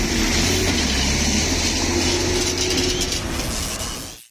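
Road traffic noise: steady vehicle engine rumble and road noise that cuts off abruptly near the end.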